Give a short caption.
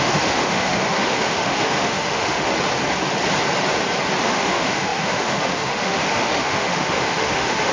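Heavy rain falling steadily: a loud, even hiss with no thunder claps or other sudden sounds.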